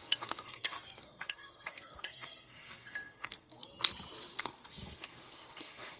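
Close-up eating sounds of hand-pulled noodles: chewing and lip smacking, with a series of sharp clicks as the chopsticks knock against the porcelain bowl. The loudest click comes about four seconds in.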